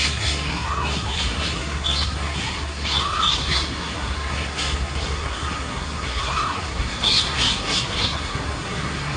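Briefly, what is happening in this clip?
Birds chirping and calling in many short notes.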